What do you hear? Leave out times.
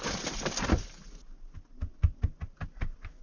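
A brief scraping rustle.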